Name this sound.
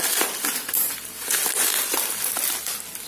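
plastic wrap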